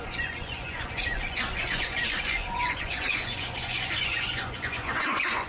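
Bush ambience of scattered bird chirps and short calls, with a louder call about five seconds in.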